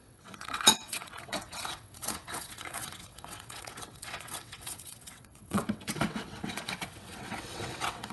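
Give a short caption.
Foil wrapper of a block of cream cheese crinkling and rustling in short bouts while it is handled.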